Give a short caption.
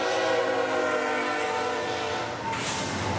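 BNSF freight diesel locomotive horn sounding several long blasts for the grade crossing as the train approaches, over the rapid ringing of the crossing bells.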